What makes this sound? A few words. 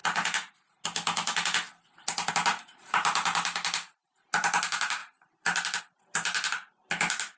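mallet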